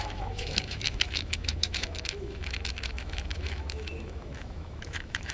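A cat crunching dry kibble close by: a quick, irregular run of crisp crunches and clicks as it chews.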